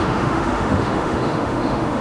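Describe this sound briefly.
A road vehicle passing.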